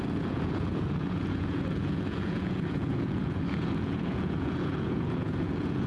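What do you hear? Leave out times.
A field of IMCA hobby stock race cars' V8 engines running together in a pack at an even pace, a steady, continuous drone.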